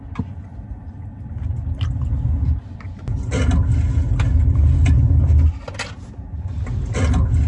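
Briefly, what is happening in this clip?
Car cabin ambience: a steady low rumble with scattered light clicks and scrapes as food is handled in a takeout container.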